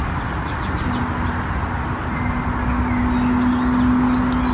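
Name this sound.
outdoor ambience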